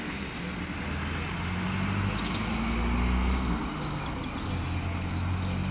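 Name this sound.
bird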